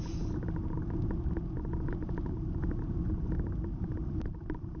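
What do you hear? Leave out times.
Bicycle ride heard from a handlebar-mounted GoPro HERO Session: a steady low rumble of tyres on asphalt and wind on the camera, with scattered clicks and rattles from bumps.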